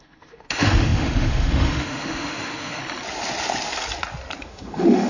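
A person plunging feet-first into deep water in a stone-lined well: a sudden heavy splash about a second in, then water churning and sloshing for several seconds.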